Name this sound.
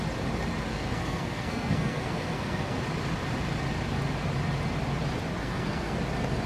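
traffic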